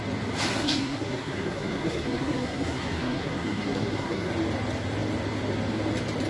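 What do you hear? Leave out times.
A loft full of domestic pigeons cooing, over a steady low hum.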